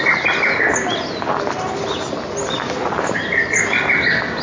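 Wild birds singing: a fast run of short notes at the start and again about three seconds in, with high, short chirps and whistles between.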